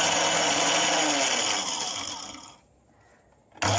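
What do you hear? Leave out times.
Electric spice grinder with a small glass jar grinding whole spices (cloves, black cardamom, cinnamon) to powder. After a few light knocks, the motor runs loud in three bursts, pulsed on and off. Its pitch falls as it winds down after each of the first two.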